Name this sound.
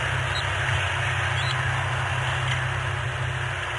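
bird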